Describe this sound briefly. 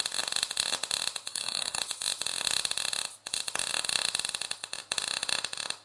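A 120-volt gas-shielded MIG welder's arc crackling as a "stack of dimes" bead is run on a metal bracket.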